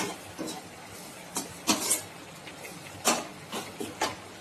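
A slotted steel spatula scraping and knocking against a nonstick kadai while stirring grated coconut and dried red chillies as they roast, in about seven irregular strokes.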